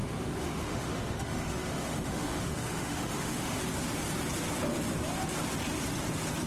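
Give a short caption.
Steady drone of a fishing trawler's engines and deck machinery.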